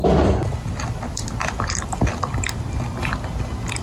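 Popcorn crunching: scattered small crisp crunches, a few a second, after a brief low sound at the start.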